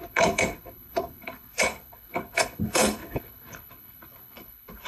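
Irregular sharp clicks and taps of a bidet seat's metal mounting plates and bolts being adjusted and turned by hand, loudest about two and three seconds in, thinning out toward the end.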